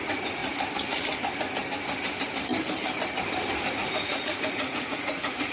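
Bottle-feeding turntable and drive of a tabletop capping machine running with a steady hum and light rapid ticking. One sharp knock comes a little under two and a half seconds in.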